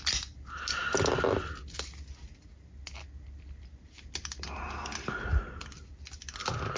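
Scattered light clicks and taps of a Kydex sheath and a metal bit driver being handled, as the driver's bit is set into a screw on the sheath's belt clip.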